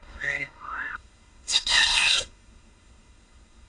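High-pitched squeaky cries: two short rising squeaks, then a louder warbling squeal that drops in pitch at its end, about halfway in. A steady hiss follows.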